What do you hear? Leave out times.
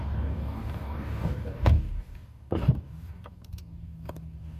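Phone-microphone rumble and handling noise with scattered clicks.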